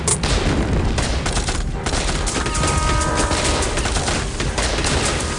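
Massed gunfire in a battle: many guns firing at once in a dense, continuous fusillade, with rapid overlapping shots.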